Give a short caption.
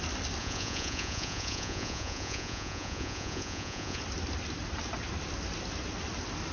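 Steady heavy rain falling and splashing on the street and surroundings, an even hiss with a low rumble underneath.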